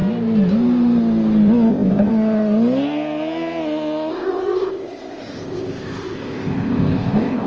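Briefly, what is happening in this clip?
Small rally sprint race car's engine revving hard, its pitch rising and falling again and again as it accelerates and slows through the course.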